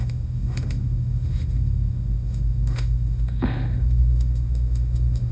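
Fingers working acrylic paint on paper and a paper palette: a few faint clicks and a brief scrape about three and a half seconds in, over a low steady hum.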